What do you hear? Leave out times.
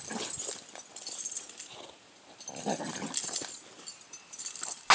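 Heavy chain rattling and dragging in the dirt as a chained pit bull tugs and shakes a rag.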